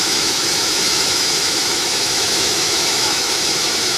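Hot-air balloon's propane burner firing continuously, a steady loud roar, blasting flame into the envelope to heat the air during hot inflation.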